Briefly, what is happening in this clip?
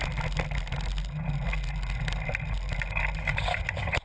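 Loud, steady wind rumble buffeting a moving camera's microphone, with rattles and jolts from riding fast over a dirt trail.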